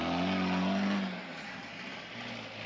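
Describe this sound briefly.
A 2000 Holden TF Rodeo's 2.8-litre turbo diesel running through a freshly fitted twin 3-inch exhaust, revving up and easing off again and again as the ute is driven.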